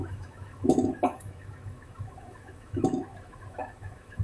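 A metal spoon scooping chicken pieces out of thick korma gravy in a pan: wet squelching and sloshing in a few separate strokes, with light clicks of the spoon against the pan.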